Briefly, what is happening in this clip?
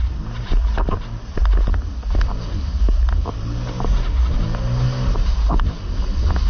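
Jet ski engine running at speed.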